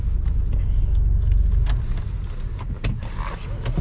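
Low, steady rumble of a car moving slowly, heard from inside the cabin, with four light jingling clicks spread through it.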